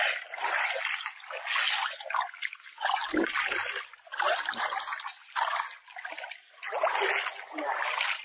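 Rubber boots wading through shallow seawater: a splash and slosh with each step, about one a second, stopping shortly before the end.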